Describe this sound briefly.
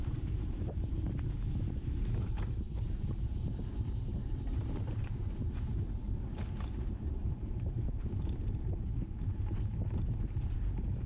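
Wind buffeting the microphone of a camera on a moving bicycle, a steady loud rumble, with scattered clicks and knocks from the bike rattling over the trail.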